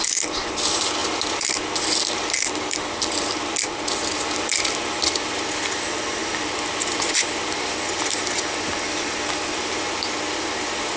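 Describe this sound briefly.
Dry black beans dropping and rattling into a plastic cup.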